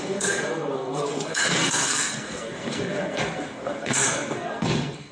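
Épée blades striking together and feet stamping on the fencing piste: a few separate sharp knocks, some with a short metallic ring, the loudest a little after three and a half seconds in.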